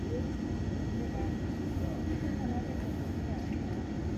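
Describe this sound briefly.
Yongin EverLine light-metro train running along elevated track, a steady rumble of wheels and running gear heard from inside the front car.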